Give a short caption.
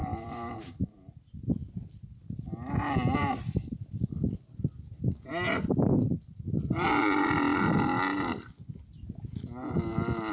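Dromedary camels calling while mating: a series of about five drawn-out, pitched, moaning calls.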